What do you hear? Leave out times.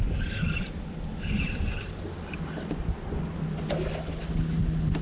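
Wind buffets the microphone and water slaps the bass boat's hull. An electric bow trolling motor hums steadily in two short runs.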